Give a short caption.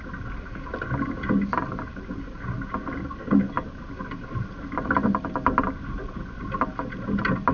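Small boat afloat on choppy sea: water slapping and knocking irregularly against the hull over a steady hum.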